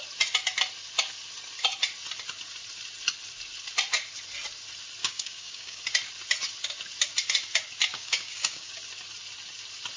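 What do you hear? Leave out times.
Fish fillets frying in a nonstick pan: a steady sizzle of hot fat with frequent small crackles and pops.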